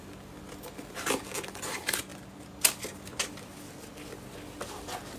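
Paper crinkling and rustling as hands pull stuffing paper out of a new shoe, in a few separate sharp crinkles over a faint steady hum.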